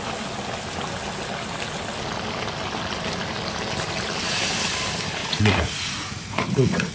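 Chicken curry sizzling in a clay pot; a little past halfway, water is poured in and hisses loudly on the hot pot. Near the end, a metal spatula stirs and knocks against the clay pot.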